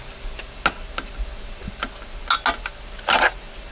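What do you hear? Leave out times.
A metal spoon clinking and scraping against a bowl and a dinner plate while broccoli salad is served: irregular light clicks, a dozen or more, over a faint steady hum.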